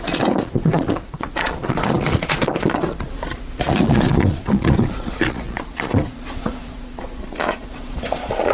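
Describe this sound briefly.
Irregular knocks and clatters of wooden workpieces and tools being handled and set down on a workbench.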